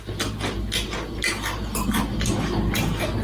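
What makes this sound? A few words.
chewing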